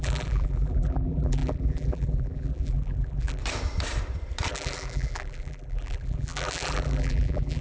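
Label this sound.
rumble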